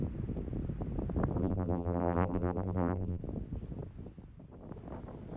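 Wind buffeting the microphone, a gusty rumble that swells around the middle and eases off toward the end.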